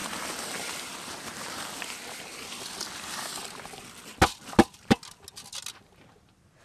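Dry rice grains poured from a bowl into a wok of boiling water, a dense pattering hiss that fades out about three and a half seconds in. Then three sharp knocks come in quick succession, the loudest sounds.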